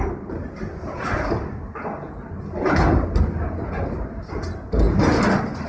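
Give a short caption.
An excavator's hydraulic demolition shear crushing and dragging scrap steel pipes and tanks.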